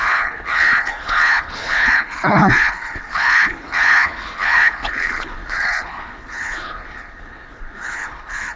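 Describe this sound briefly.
Crows cawing, fairly faint.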